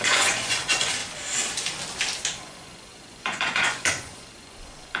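Light clicks, knocks and short scrapes of a wooden batten being handled and pressed against a wall, in two clusters with a short quiet gap between them.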